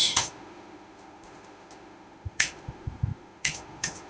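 A few sparse keystrokes on a computer keyboard: isolated sharp clicks, the clearest about two and a half and three and a half seconds in, with faint low knocks between them.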